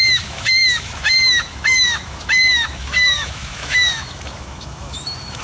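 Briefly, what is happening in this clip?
A gull giving a rapid series of about ten short, down-curving cries.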